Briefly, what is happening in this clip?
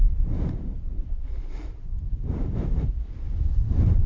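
Wind rushing over the microphone of a paraglider pilot in flight, a loud, uneven low rumble that rises and falls with the gusts of airflow.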